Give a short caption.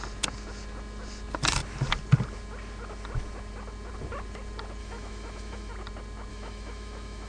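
Rustling and crackling from a pet guinea pig being handled close to the microphone.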